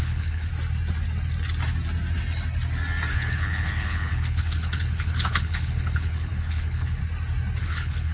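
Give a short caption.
Holstein dairy cows mooing several times, short separate calls, over a steady low machine drone.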